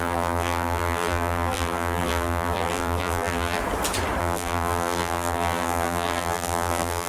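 Steady outdoor background noise with a low, uneven rumble, dotted with many light, sharp clicks at irregular intervals.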